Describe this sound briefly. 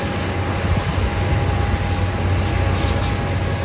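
Airliner jet engines running on the airfield.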